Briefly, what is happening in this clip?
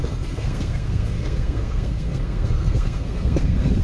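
Indian Railways passenger coach running along the track, heard from its open door.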